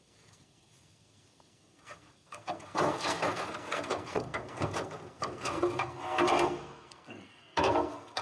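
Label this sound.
metal panel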